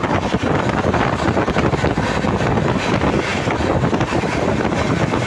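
Freight train's wagons passing close by: a loud, continuous rumble and rattle of wheels on rails, with wind buffeting the microphone.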